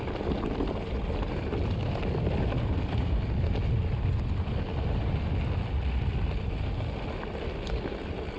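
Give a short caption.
Mountain bike rolling fast over rough trail: tyres rumbling and the bike rattling, with wind buffeting the microphone.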